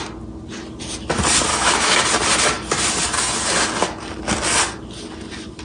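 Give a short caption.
Rustling and crinkling of food packaging being handled.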